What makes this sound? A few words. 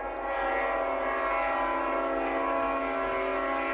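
train horn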